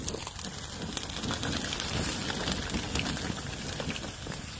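Flaming torch on a pole burning a wasp nest, crackling with many small irregular pops over a steady hiss.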